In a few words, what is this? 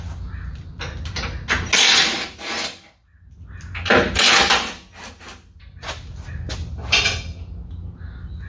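impact wrench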